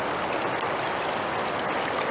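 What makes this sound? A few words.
creek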